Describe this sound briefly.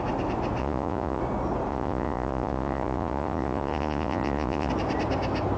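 Class 70 diesel locomotive's GE PowerHaul V16 engine working hard with a loaded container train, a deep steady engine drone that grows gradually louder as the locomotive approaches. Birds call faintly in the background.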